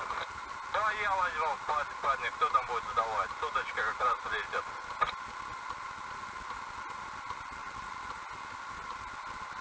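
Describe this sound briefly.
Thin, radio-filtered voices talking in bursts over a CB radio in the car, with pauses between the exchanges.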